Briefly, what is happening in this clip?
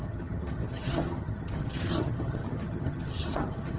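A broad-bladed knife cutting and shredding iceberg lettuce on a wooden cutting board: scattered crisp cuts and knocks of the blade on the wood.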